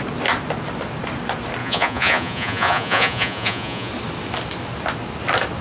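A paper bag rustling and a small measuring spoon clicking as they are handled, in scattered short rustles and ticks.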